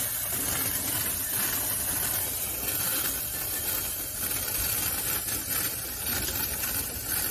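Refrigerant gas hissing steadily out of a cut copper line in a refrigerator's sealed system. The strong flow shows the line is open on this side, with the blockage lying in the capillary tube.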